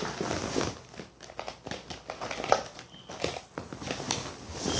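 Soft rustling with scattered light clicks and taps close to the microphone, and a breathy swell of noise near the end.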